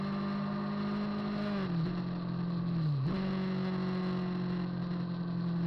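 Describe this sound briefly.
Motorcycle engine running under way at a steady cruising speed, its pitch drifting slowly up and down.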